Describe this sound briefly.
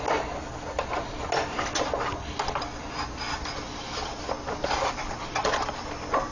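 Scattered clicks and knocks of a plastic air cleaner base and engine parts being handled on a Briggs & Stratton lawn tractor engine as the base is worked loose where it binds.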